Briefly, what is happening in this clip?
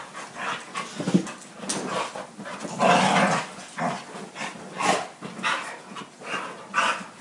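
Two pit bulls play-fighting, with hard panting and scuffling in irregular short bursts.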